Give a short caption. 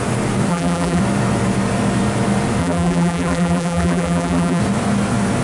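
Steady fan-like hiss with a constant low hum, unchanging throughout.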